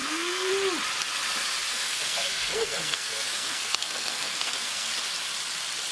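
Pork frying in a skillet on a gas burner: a steady sizzle as the pieces are pressed and turned by hand.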